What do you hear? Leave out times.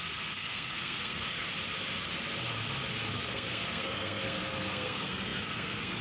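Heavy rain pouring steadily onto a flooded road, with vehicles driving past through the standing water.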